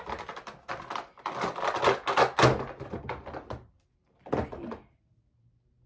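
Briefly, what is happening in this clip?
Plastic toy packaging being handled and pulled apart by hand.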